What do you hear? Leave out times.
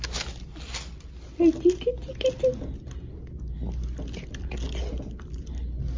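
Crinkling and rustling of paper exam-table covering.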